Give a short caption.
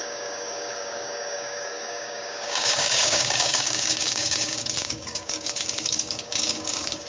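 Twin-shaft shredder running with a steady motor hum, its interlocking cutters crackling and crunching through plastic and silicone toys.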